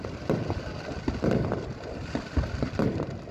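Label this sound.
fireworks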